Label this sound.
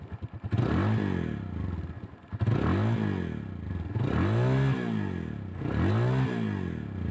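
motorcycle engine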